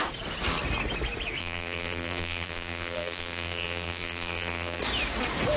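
Open-grassland ambience: small birds chirping in quick, repeated short calls over a steady background hiss, with a few short lower notes.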